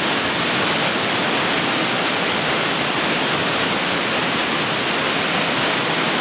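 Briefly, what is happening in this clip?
Waterfall: a steady, unbroken rush of falling water with an even hiss across high and low pitches, holding at one level throughout.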